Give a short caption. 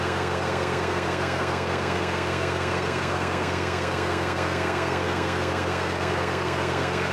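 The Twilight Express Mizukaze (JR West 87 series) diesel-electric train standing and idling.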